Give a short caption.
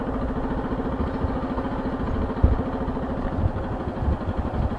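Honda C70's small single-cylinder four-stroke engine through an aftermarket banana-style ('pisang') exhaust, running at a steady cruise with wind on the microphone.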